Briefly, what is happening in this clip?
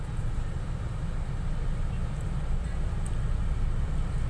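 Road and engine noise heard inside a moving vehicle's cabin: a steady low rumble.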